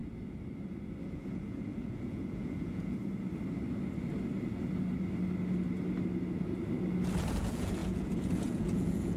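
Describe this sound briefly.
Jet airliner landing, heard from the cabin: the noise builds on short final.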